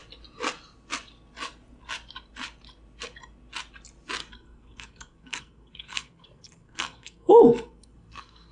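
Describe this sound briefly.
Crunchy bites into a raw cucumber.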